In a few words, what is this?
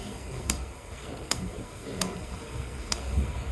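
pin vise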